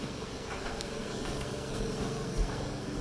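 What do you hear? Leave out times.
A steady low mechanical hum, with scattered light knocks and taps of footsteps on an OSB subfloor.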